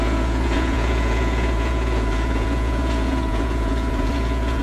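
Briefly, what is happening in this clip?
RK25 compact tractor's diesel engine running steadily while the tractor works its front-loader pallet forks.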